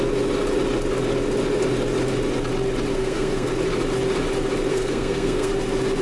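Tractor engine running steadily under way in the field, heard from inside the closed cab, with a steady whine over the engine note.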